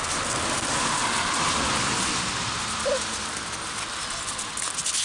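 Samoyed puppies' paws scuffling and crunching in snow as they play, a steady crackly patter with a burst of sharper crunches near the end.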